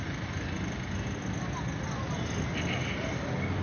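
Steady low rumble of outdoor background noise with faint, indistinct voices.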